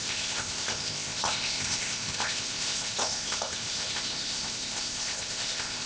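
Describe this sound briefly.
Bacon frying in a pot.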